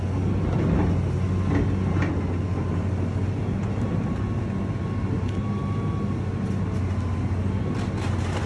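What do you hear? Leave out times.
Hitachi hydraulic excavator's diesel engine running steadily as it works its boom.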